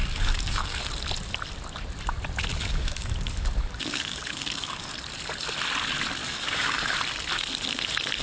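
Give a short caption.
Water poured in a thick stream onto a large stingray's skin, splashing on the fish and the woven mat.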